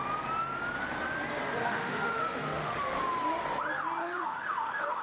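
Fire truck siren sounding one slow wail, rising and then falling back, then switching near the end to a fast yelp of about four sweeps a second.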